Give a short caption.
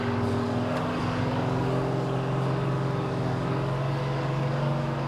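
Detroit Diesel two-stroke engine of a White 4000 semi truck running as the truck pulls away, its revs rising and falling over and over.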